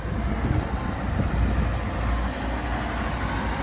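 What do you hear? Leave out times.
Diesel engine of a Case Vibromax padfoot soil compactor running steadily.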